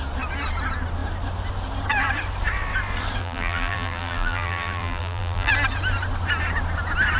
Geese.Distant river and road traffic.
Soundfield Microphone, Stereo decode.
Gelderland, Nederland, 8 January